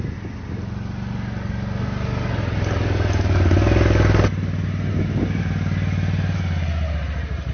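Quad ATV engine running as the machine is ridden, growing louder up to about halfway through. There the sound level drops suddenly, and the engine carries on running steadily at a lower level.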